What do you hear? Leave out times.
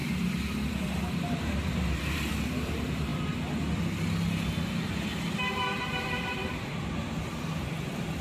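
Steady low hum of a vehicle engine running.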